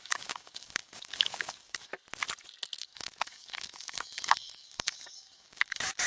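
Handling noises from fitting an aluminum pedal cover onto a car's accelerator pedal: a string of light, irregular clicks, taps and scrapes, with a brief pause and then a sharper cluster of clicks near the end as a drill is set against the pedal.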